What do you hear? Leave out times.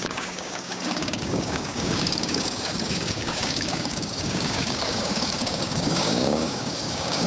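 Small four-stroke outboard motors running under way, with water rushing and splashing past the hull.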